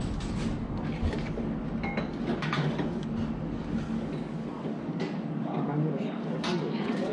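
Restaurant kitchen during service: scattered sharp knocks and clatter of metal trays, racks and utensils over a steady low hum, the loudest clatter near the end.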